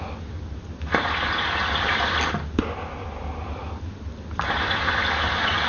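A CNC-machined hookah being smoked: two stretches of bubbling, hissing air through the water-filled base, about a second in and again from about four and a half seconds, with breath and smoke exhaled in between.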